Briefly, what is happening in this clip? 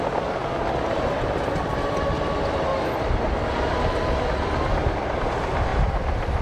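Heavy crawler bulldozer working: the diesel engine runs steadily under the clatter of its steel tracks, with wavering squeal-like tones above.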